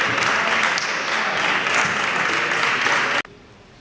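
Spectators applauding in a sports hall: a dense, steady patter of clapping that cuts off abruptly about three and a half seconds in, giving way to much quieter hall sound with a few faint ticks.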